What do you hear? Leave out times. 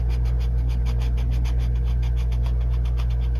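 Colored pencil scratching on coloring-book paper in short repeated shading strokes, over a steady low hum.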